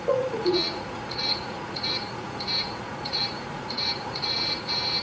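Small piezo speaker driven by an Arduino board playing a simple tune as a row of short, high-pitched beeps, about one every two-thirds of a second, the notes getting longer near the end. A brief falling chirp sounds just before the beeps begin.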